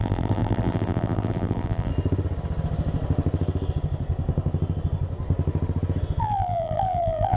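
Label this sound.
ambulance siren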